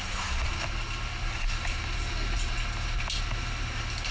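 Dive boat's engine running with a steady low drone, with a few sharp clicks and knocks of gear on deck, the clearest about three seconds in.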